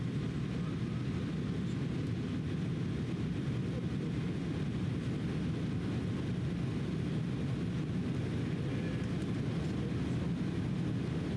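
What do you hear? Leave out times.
Steady cabin noise of an Embraer 170 airliner on its descent, heard from a window seat beside its wing-mounted GE CF34 turbofan engine: an even rumble of engine and airflow, heaviest in the low range.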